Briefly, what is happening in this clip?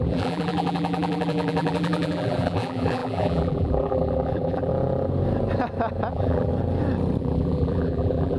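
BMW F800GS Adventure's parallel-twin engine running through an open exhaust pipe with no silencer, ridden at low speed with the throttle opening and closing.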